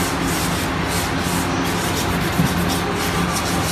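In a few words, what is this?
sandpaper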